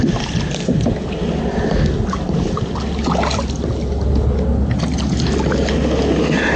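Lake water lapping and slapping against a plastic fishing kayak's hull, with scattered small knocks and a bass splashing at the surface beside the kayak as it is reeled in.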